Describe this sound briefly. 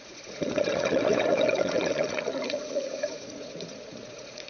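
Scuba diver breathing through a regulator underwater: a short high hiss of inhalation.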